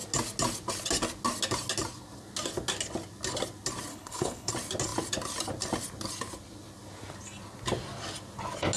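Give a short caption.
Wire balloon whisk stirring thick, just-boiling milk pudding in a stainless steel pot, the wires rapidly clicking and scraping against the metal. The whisking comes in quick runs broken by a few short pauses.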